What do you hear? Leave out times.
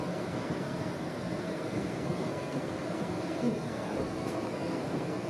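Steady rumble and rail noise inside the passenger car of an electric express train pulling into a station.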